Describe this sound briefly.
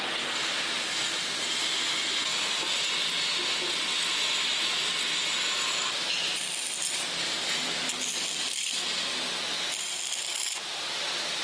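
Wire-feed arc welding on the steel plates of an excavator bucket: a steady hiss.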